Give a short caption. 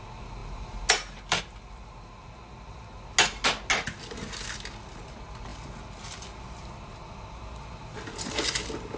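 Metal spatula clinking and scraping against a wok as vegetables and bihon noodles are tossed together, with irregular sharp clinks over a steady low hum.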